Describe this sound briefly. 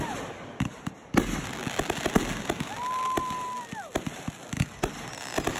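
Consumer aerial fireworks firing a rapid, continuous barrage of bangs and crackling, mixed with many short, high whistles that dip in pitch.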